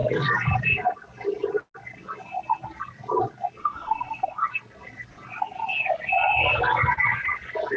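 Handheld electric dryer blowing on wet watercolour paper to dry the wash; the sound comes through choppy and uneven rather than as a steady rush, cutting out briefly about one and a half seconds in.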